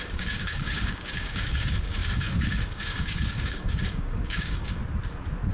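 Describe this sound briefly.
A 3x3 speedcube being turned by hand: a quick, irregular run of light plastic clicks and clatters as the layers turn.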